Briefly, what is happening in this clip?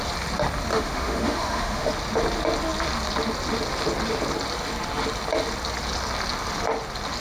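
Sliced onions sizzling in hot oil in a metal karai, stirred with a metal spatula that now and then clicks and scrapes against the pan.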